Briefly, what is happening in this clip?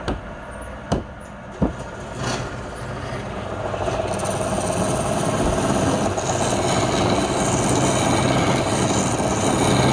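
Hand chisel cutting a wooden spindle turning on a lathe: a scraping, rasping cut that comes and goes as the tool is pressed in and eased off.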